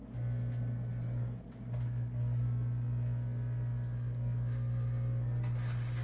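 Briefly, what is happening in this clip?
Microwave oven running with a loud steady low hum that drops out briefly a few times, while metal junk-drawer items inside arc and crackle with light snapping clicks.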